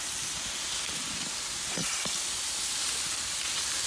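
Pork skewers sizzling faintly on a charcoal kettle grill while being basted with sauce, a steady hiss. A sharp knock about two seconds in, followed by a lighter one.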